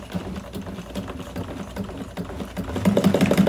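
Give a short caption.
Juki industrial sewing machine stitching through sail cloth. It ticks over slowly, stitch by stitch, for most of the time.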